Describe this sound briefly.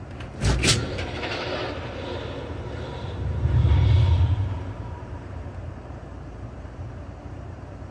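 Steady low rumble of an Amtrak passenger train running along the track, heard from inside the rear car.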